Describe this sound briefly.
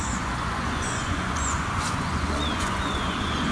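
Small birds chirping over a steady low outdoor background noise.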